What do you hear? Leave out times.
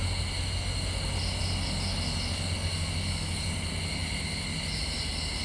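Steady chorus of insects, several high pitches held without a break, over a steady low hum.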